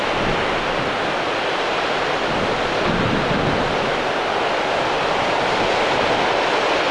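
Steady rush of wind and sea surf, with gusts buffeting the microphone in a low rumble.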